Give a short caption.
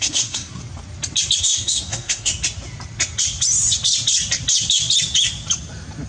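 Young long-tailed macaque screaming.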